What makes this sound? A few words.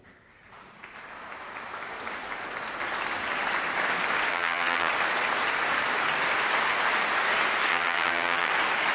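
applause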